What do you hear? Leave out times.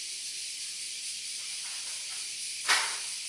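Cicadas singing in a steady, high drone.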